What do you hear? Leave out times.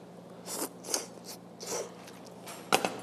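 Metal chopsticks tapping and clicking against a small ceramic bowl as ramen noodles are served out to taste.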